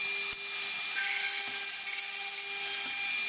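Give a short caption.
Automatic drilling and tapping machine for wooden brushes running.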